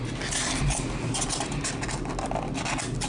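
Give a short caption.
Cardboard toy box being opened by hand: flaps pried open and an inner paperboard carton handled, with scraping, rustling and small clicks.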